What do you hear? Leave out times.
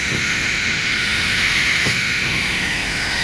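Road-striping truck's paint spray guns hissing steadily as they lay a yellow traffic line, over the steady low hum of the truck.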